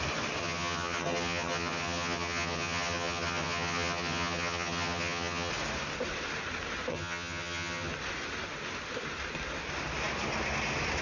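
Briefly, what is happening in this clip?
Kitchen knife cutting bell peppers on a wooden cutting board: a few sharp knocks of the blade against the board, scattered through, over a steady hiss of rain.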